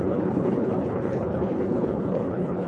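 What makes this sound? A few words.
car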